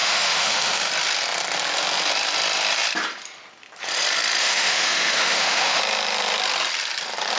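Corded electric fillet knife running, its reciprocating blades buzzing as they cut through a crappie. The motor stops for about a second near the middle, then starts again.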